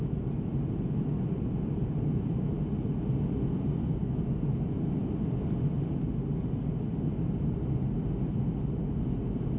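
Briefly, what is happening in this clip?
Steady low rumble of an Airbus A330's engines and rushing air, heard from inside the cabin during the climb after take-off.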